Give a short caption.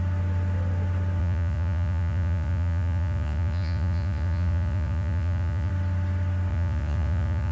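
Steady electrical hum in the recording, a low drone with a ladder of higher steady tones above it, unchanging throughout, with a couple of faint clicks.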